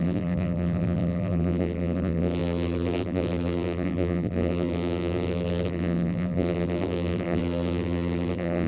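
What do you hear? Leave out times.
Motocross bike engine revving up and down again and again through the gears while being ridden hard on a dirt track, heard close up from an onboard camera.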